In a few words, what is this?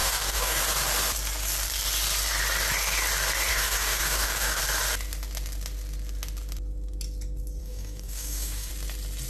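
frying pan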